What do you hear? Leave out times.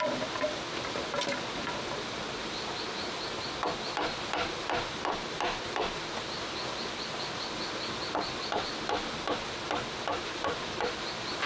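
A knife blade being struck into a green bamboo tube, in runs of several quick, sharp knocks, cutting out a round hole. Behind it an insect chirps in fast, even pulses that come and go.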